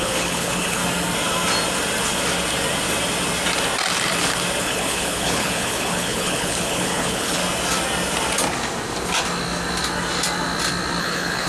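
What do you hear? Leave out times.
Steady low machine hum and shop background noise, with a few short sharp clicks and taps.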